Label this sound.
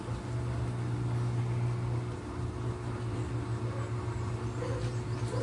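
washing machine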